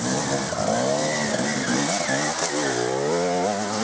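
Enduro motorcycle engine revving up and down as the bike is ridden hard on a dirt track; its pitch dips about three seconds in and climbs again.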